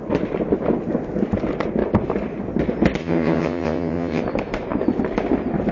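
Fireworks going off in a continuous barrage: many overlapping bangs and crackles, with a steady low rumble underneath.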